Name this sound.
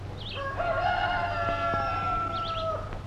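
rooster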